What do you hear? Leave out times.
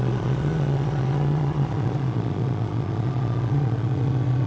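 Engine of a side-by-side UTV running steadily as it drives across the sand.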